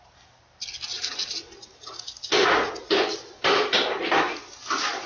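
Folded paper units rustling and crinkling as they are handled and pressed into a 3D origami body: faint rustling about half a second in, then a run of loud, irregular crackles from about the middle on.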